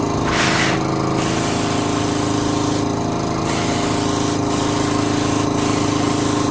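Airbrush hissing on and off in short passes as it sprays paint, over the steady hum of its small air-compressor pump.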